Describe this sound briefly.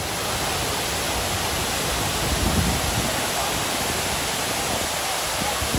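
Large cascade fountain: a steady rush of water pouring down its tiers.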